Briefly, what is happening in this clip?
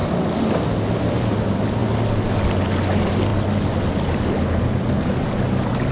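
Outboard engines of a Scout center-console boat, twin Yamaha 150s, running steadily at speed as a low drone. Wind buffets the microphone and waves splash.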